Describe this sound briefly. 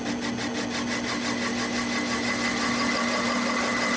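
Drill press running a wing cutter at slow speed, its single blade cutting a circle into a clamped board.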